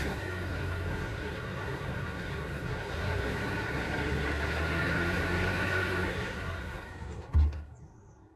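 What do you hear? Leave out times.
2007 Volkswagen Polo engine starting and running steadily and quietly, its exhaust hole freshly wrapped.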